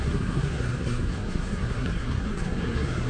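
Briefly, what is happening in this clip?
Street traffic.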